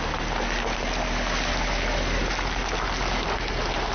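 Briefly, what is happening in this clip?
Shallow creek water running over rocks.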